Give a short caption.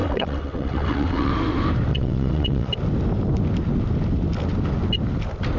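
Hero XPulse 200 motorcycle's single-cylinder engine running steadily as it is ridden over a rough dirt road, heard from the rider's position.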